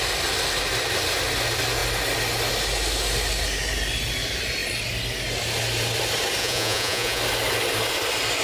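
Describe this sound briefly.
Radio-controlled model M41 Bulldog tank driving over grass.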